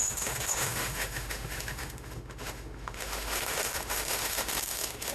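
Plastic snack packet crinkling as it is handled and tipped to pour mixed nuts into a bowl, busier in the second half.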